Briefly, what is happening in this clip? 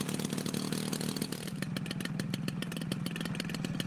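DA150 twin-cylinder two-stroke petrol engine of a large model aircraft running steadily.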